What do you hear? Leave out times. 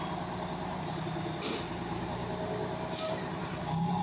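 Fire engine backing up: its reversing alarm sounds a steady train of short beeps over the running engine.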